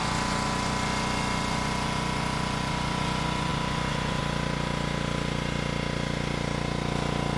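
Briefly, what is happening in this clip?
An engine running steadily at a constant idle-like speed.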